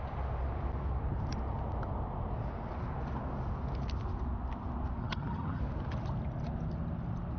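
Steady low rumble of wind buffeting the camera microphone, with scattered light clicks and ticks as a caught largemouth bass is handled and released into the water.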